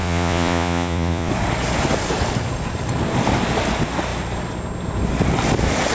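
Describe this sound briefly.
Wind buffeting the microphone over the rush of waves washing along a sailboat's hull.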